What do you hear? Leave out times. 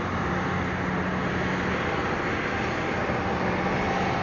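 Steady road traffic: vehicles running along the road across the dam.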